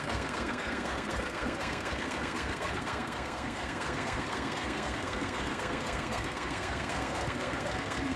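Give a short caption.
Sawmill band saw machinery running steadily and loudly, with a rapid, even beat underneath.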